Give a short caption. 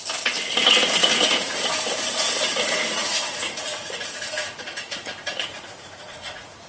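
Burning charcoal in a chimney starter hissing steadily, cut off abruptly.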